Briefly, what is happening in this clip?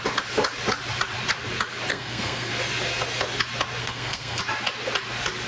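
Hammer tapping small nails into a stacked leather heel on an upturned work boot.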